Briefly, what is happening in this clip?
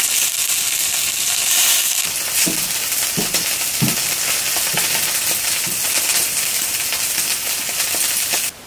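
Meat sizzling on a charcoal grill: a steady hiss with small crackles.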